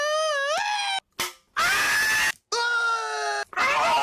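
A man screaming: several loud, high, held cries that waver in pitch, broken by short gaps, the last sagging slightly in pitch.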